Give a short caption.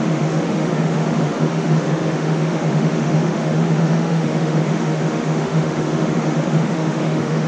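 Air conditioner and fan running: a steady, even whir with a low hum beneath it.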